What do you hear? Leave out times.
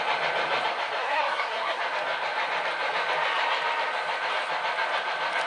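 Model trains running on a layout: a steady whir of small electric motors and wheels rolling on the track, with a thin high whine held throughout.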